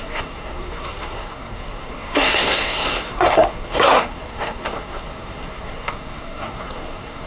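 Small plastic clicks of a phat! Parfom action figure's joints being turned by hand. About two and a half seconds in there is a louder scraping rustle, then two knocks, as the figure's cardboard box is moved on the table.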